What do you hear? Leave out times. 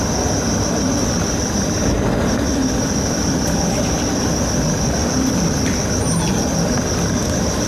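Crickets chirping in a steady, fast high trill, over a constant low background rumble.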